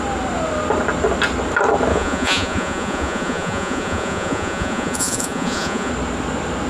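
A few sharp clicks and taps, loudest about one and a half and two and a half seconds in, as a mechanical spin dryer timer and multimeter probes are handled, over a steady faint hum.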